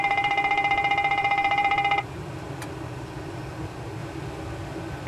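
Boeing 747 cockpit fire warning bell ringing rapidly during a test of the auxiliary power unit's fire detection and extinguishing system. The bell sounds for about two seconds at the start, stops, then starts again near the end.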